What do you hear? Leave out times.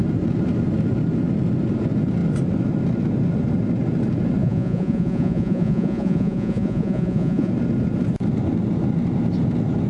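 Steady low roar of a jet airliner in flight, engine and airflow noise heard inside the passenger cabin.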